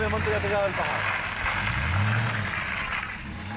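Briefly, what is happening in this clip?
A vehicle engine revving up.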